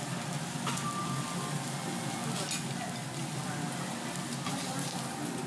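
Prawns sizzling steadily on a hot teppanyaki iron griddle, with a few sharp clicks over the sizzle.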